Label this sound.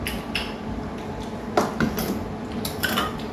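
cutlery on dishes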